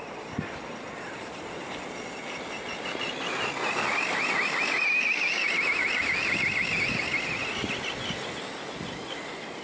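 High-pitched whine of an RC monster truck's brushless motor as the truck drives by over snow. It swells to a peak in the middle, its pitch wavering quickly up and down, then fades.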